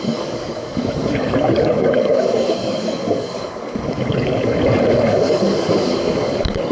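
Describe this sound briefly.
Scuba regulator breathing underwater.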